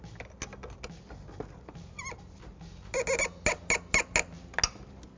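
Metal squeaks from a 10 mm wrench tightening the negative battery cable's terminal clamp onto the post: a brief wavering squeak, then a quick run of about six short, sharp squeaking strokes.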